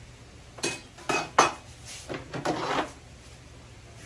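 Metal hand tools clinking and rattling as they are picked up and handled: three sharp clinks, then a rattle lasting under a second.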